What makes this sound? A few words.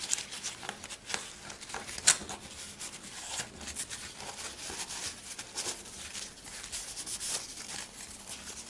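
coins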